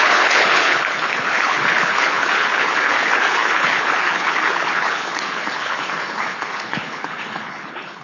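Audience applauding, loudest at the start and gradually dying away near the end.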